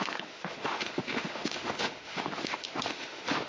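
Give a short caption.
Footsteps crunching on a gravel hiking trail, a steady run of short strides.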